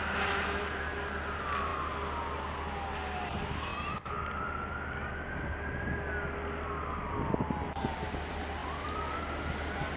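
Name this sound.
siren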